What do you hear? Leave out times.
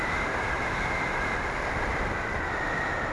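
Wind rushing over the onboard microphone of a foam flying wing in flight, with its 2200 kV brushless motor and propeller whining at a steady pitch.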